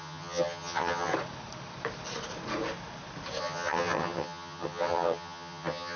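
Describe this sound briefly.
Wooden spoon scraping and knocking against the bottom and sides of a metal saucepan while stirring thick, thickening fig jelly, in irregular strokes.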